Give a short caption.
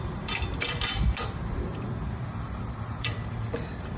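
Small steel bolt, washers and lock nut clinking against each other and the cart's metal bracket as they are fitted and started by hand.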